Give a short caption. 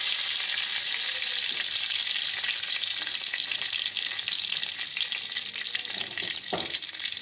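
A metal ladle stirs a pot of dal and drumstick leaves, with a few scraping clicks against the aluminium pot.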